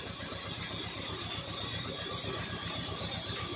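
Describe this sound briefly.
Band saw mill running, its blade giving a steady high-pitched squeal over the low, even running of the stationary diesel engine that drives it.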